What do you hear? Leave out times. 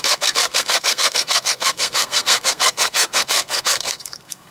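Curved hand pruning saw cutting through a dead branch in two long bouts of quick, even back-and-forth strokes.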